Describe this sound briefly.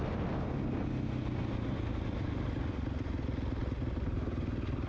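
Dirt bike engine running under way, mixed with a dense rushing noise.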